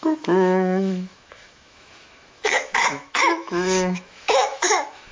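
A toddler coughing: short sharp coughs about halfway in and again near the end. Two held, even-pitched voice sounds come between them, one about half a second in and one around three and a half seconds in.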